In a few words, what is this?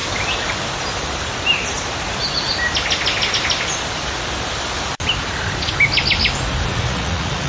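birds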